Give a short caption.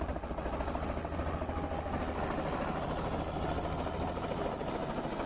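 Light two-bladed helicopter's rotor chopping fast and steadily as it approaches and comes down to land.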